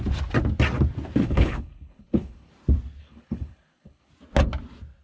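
Thumps and scraping as a deer carcass is hauled onto a vehicle's bed, followed by a few separate knocks and a sharp bang about four and a half seconds in.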